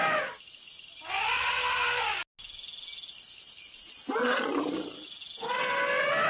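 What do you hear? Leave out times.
African elephants trumpeting.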